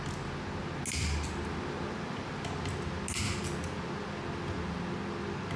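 Two sharp metal clinks, about two seconds apart, each ringing briefly, as small parts are handled on a Mercedes 722.9 transmission valve body during disassembly, over a steady low hum.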